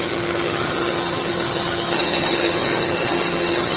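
SawStop table saw running and ripping through a laminated MDF blank, trimming it to final width. A steady machine noise with a constant hum, getting a little louder about two seconds in.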